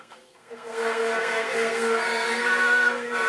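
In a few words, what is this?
string ensemble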